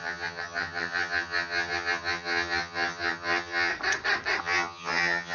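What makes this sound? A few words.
chicken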